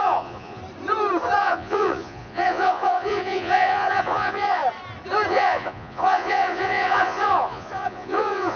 Soundscapes > Urban
Manifestation in Brussels / Nous sommes toustes des enfants d'immigre.e.s
13 th of February 2025, Brussels : national manifestation / demonstration for public services and purchasing power 13 février 2025, Bruxelles : manifestation / grève nationale pour les services publics et le pouvoir d'achat Recorded with Microphone = Sanken CMS-50 (MS) decoded in STEREO Recorder = Sound Devices MixPre 3 I REF = 25_02_13_13_18
antifascist, brussels, demonstration, general, manifestation, streets, strike, voices